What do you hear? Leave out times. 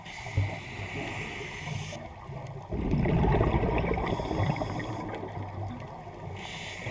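Scuba diver breathing through a regulator underwater: a hiss on each inhale.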